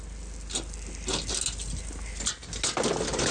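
Bricks being loaded by hand into a tipper van's bed, knocking and clinking against other bricks in irregular clatters that grow busier after the first second.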